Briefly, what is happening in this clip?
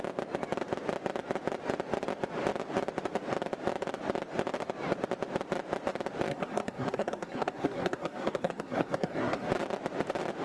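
Daylight fireworks going off as a continuous barrage.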